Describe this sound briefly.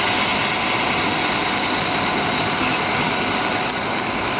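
Steady diesel engine running on a heavy tow truck as it tows a trolley bus, under a broad, even hiss.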